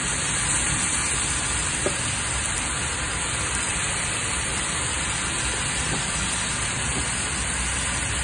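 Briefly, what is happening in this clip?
Marinated pork chops sizzling steadily on a hot indoor grill plate, a constant frying hiss with a few faint ticks.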